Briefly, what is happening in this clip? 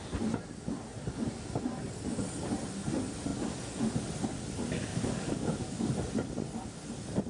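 Steam-hauled train pulling away slowly behind an LMS Hughes Crab 2-6-0 steam locomotive, heard from a carriage: a hiss of steam over an irregular run of low knocks and rumble from the moving train.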